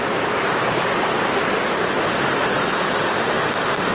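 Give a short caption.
Chicken pieces deep-frying in hot oil: a steady, even sizzle.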